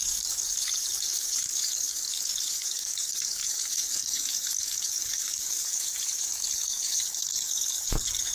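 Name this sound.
creek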